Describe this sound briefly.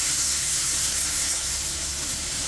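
Food sizzling as it fries, in several stretches that start and stop abruptly, over a steady low hum of the van's engine idling.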